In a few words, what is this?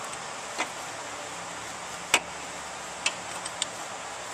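siren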